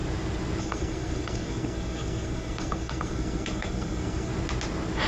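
About a dozen faint, irregular button clicks, the kind made by a remote control's buttons being pressed while scrolling through menus, over quiet room tone.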